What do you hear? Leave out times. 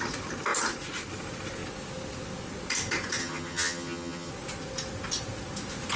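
Someone rummaging among small objects: scattered clicks and light knocks.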